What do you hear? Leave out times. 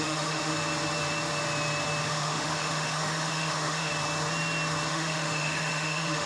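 DeWalt random orbit sander running steadily on an end-grain hardwood cutting board, a steady high whine over the sanding noise.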